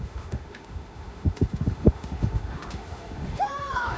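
Footsteps of several people walking on a paved street: irregular short thuds, thickest in the middle. A child's voice comes in briefly near the end.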